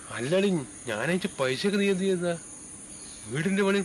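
A man talking in two stretches, with a pause in the middle, over a steady high-pitched chirring of insects such as crickets.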